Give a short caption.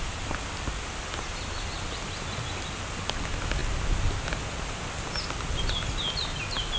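Steady rain hissing through the pine forest, with scattered sharp drips ticking near the camera.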